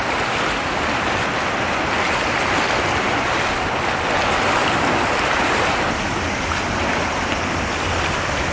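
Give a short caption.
Steady rushing of wind and water, with wind buffeting the microphone.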